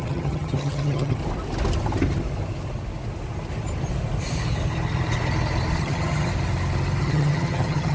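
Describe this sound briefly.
Truck's diesel engine droning with road noise, heard inside the cab while driving on the highway.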